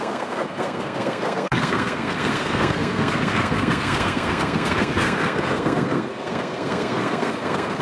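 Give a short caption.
Steam-hauled train of class 01 locomotive 01 202 running, heard from an open carriage window.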